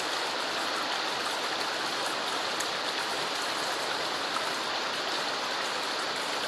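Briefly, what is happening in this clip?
River water running over rocks: a steady, even rush that does not change.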